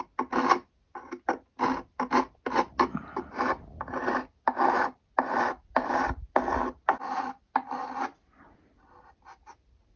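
Hand file scraping back and forth across the sawn end of a violin fingerboard to round its corners, about two strokes a second. The strokes stop about eight and a half seconds in, leaving only faint light scrapes.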